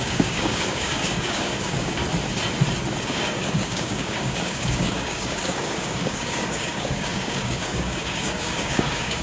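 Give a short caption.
Steady rain falling on a garden and patio, an even hiss, with a few sharper ticks of single drops spread through it.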